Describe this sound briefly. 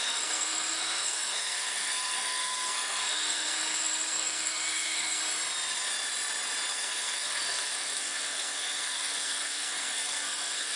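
Evolution Rage 5-S table saw's 255 mm blade rip-cutting a length of timber along the grain: a steady, loud high whine and rasp of cutting. The whine's pitch dips briefly now and then as the blade takes load.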